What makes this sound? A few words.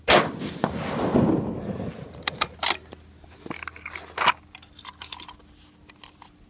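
rifle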